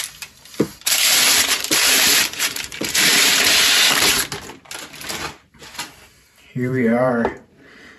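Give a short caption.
Thin plastic wrapping crinkling and rustling in several bursts as a light bar is worked out of its bag.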